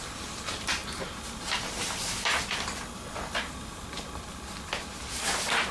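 Sheets of paper being handled and turned: a handful of brief rustles and soft clicks, the loudest right at the start and about two and five seconds in.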